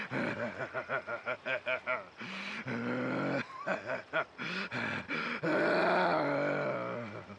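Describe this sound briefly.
A man's wild, wordless screaming and groaning.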